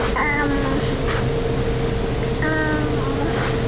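A toddler's two soft, high-pitched hums, short, level-pitched and about two seconds apart, over a faint steady hum.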